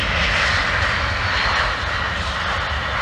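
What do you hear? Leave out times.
Jet engines of an Airbus A320-family airliner rolling out on the runway just after landing: a steady low rumble.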